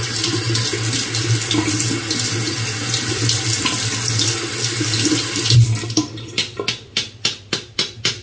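Bathroom tap running into a ceramic sink as a three-blade disposable razor is rinsed, washing the stubble out from between the blades. About five and a half seconds in, a thump as the water is shut off, then about ten quick sharp taps, fading, as the razor is knocked to shake the water out.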